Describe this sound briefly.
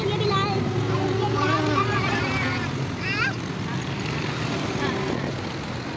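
Auto-rickshaw engine running steadily with road noise while riding in traffic, a continuous low drone.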